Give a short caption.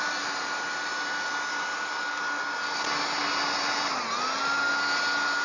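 USB mini handheld vacuum cleaner running with a steady whine, sucking up dirt through its nozzle attachment.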